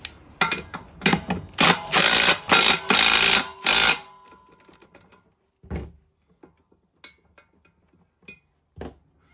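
Milwaukee 12-volt cordless impact driver hammering the swingback-blade bolts on a lawn mower's blade carrier tight, in a string of short bursts lasting about three and a half seconds. A few light knocks follow.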